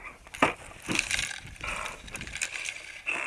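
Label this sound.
RC truck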